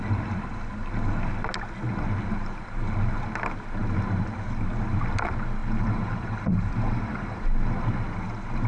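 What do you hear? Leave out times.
Water sloshing and splashing right at a low, waterline camera beside racing canoes being paddled, with wind rumble on the microphone.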